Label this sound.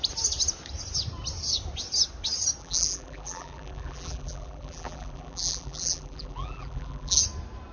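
bird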